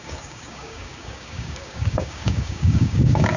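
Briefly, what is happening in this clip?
A broad-bladed knife cutting a fish into pieces on a wooden chopping block.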